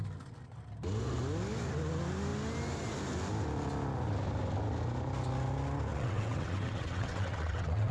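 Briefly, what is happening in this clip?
Race engines of a methanol-burning, Volkswagen-powered sandrail and an Ultra4 Jeep Wrangler revving hard in a dirt drag race. A steady engine drone comes first.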